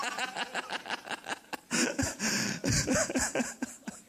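A man laughing heartily into a handheld microphone: a quick run of laughs through the first couple of seconds, then sparser ones.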